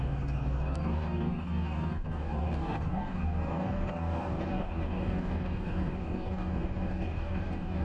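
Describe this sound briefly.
Speedboat engine running steadily while the boat is underway, over a constant rush of noise.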